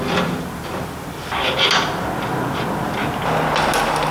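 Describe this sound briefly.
Irregular metal clicks and clinks of a hand socket tool on the ball-joint nut of a steering knuckle.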